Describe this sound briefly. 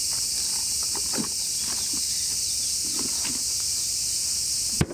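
A steady, high-pitched chorus of insects runs throughout. Scattered light clicks and knocks of tableware being handled come over it.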